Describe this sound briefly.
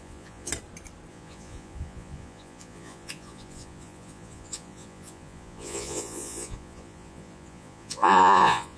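Eating noodle soup: light clicks of a metal fork and spoon against a bowl, mixed with chewing.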